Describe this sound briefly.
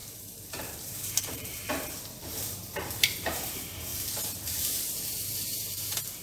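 Hands working a raw crab over a plastic sheet, prising off its shell and clearing out the insides: irregular wet crackling with scattered sharper clicks and snaps.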